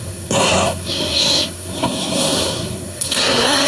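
A person breathing close to the microphone: several soft breaths, with a slightly louder intake near the end just before speaking resumes.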